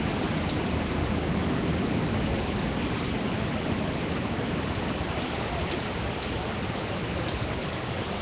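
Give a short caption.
Rain pouring down in a steady, even hiss, with a few small clicks.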